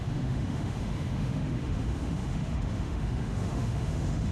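Kintetsu limited express train pulling slowly into the platform: a steady low rumble, with a faint high squeal near the end.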